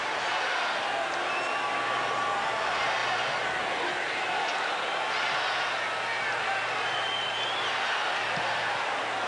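Football stadium crowd noise: a steady din of many voices with scattered individual shouts.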